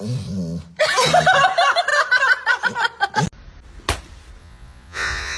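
A person laughing hard in quick, high-pitched giggles for about two seconds, followed after a break by a single sharp click.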